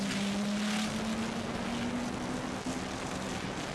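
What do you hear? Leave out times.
A VW and a Honda S2000 launching in a drag race and accelerating hard away down the strip.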